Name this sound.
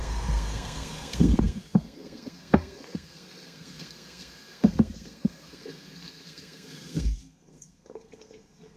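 water tap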